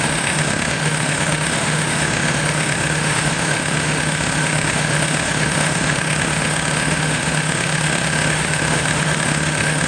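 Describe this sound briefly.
An engine idling steadily with a constant hiss of running water, while water flushes through the cooling system from the radiator and out of the engine-block drain. It holds the same even drone throughout.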